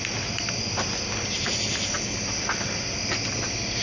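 Crickets chirping steadily in an unbroken trill, with a few faint scattered clicks.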